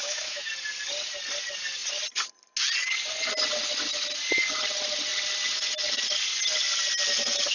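Electric grinder whining steadily as it grinds the steel of a forged axe blade, with a hiss of abrasive on metal; the sound cuts out abruptly for about half a second some two seconds in, then carries on.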